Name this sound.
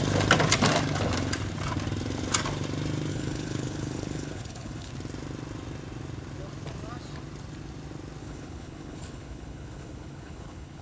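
motorcycle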